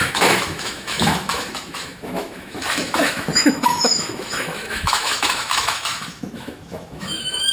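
Dogs whining and whimpering, with a few short high squeals, among scuffling knocks as they move about.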